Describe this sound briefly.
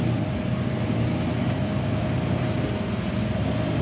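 Engine of an off-road rock-crawling vehicle running steadily under load at low speed.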